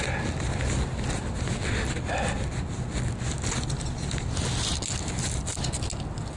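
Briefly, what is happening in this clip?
Dry pine needles and twigs on the forest floor rustling and crackling as a hand pushes through them, with irregular scrapes and small snaps, a couple of them louder.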